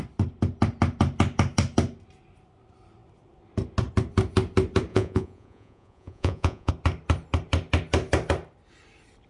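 A hammer tapping small screw anchors into drilled-out screw holes around a cargo trailer window frame: three runs of quick, light knocks at about five a second, with short pauses between runs.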